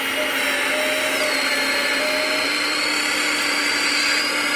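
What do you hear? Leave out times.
Electric drive motors and gearboxes of radio-controlled scale construction models whining steadily, several tones at once, their pitch dipping and rising a few times as the machines work.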